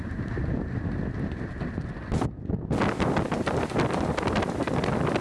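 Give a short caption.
Hurricane winds rushing and buffeting the microphone, a loud heavy noise.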